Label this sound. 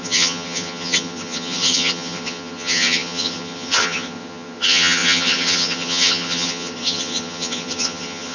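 strap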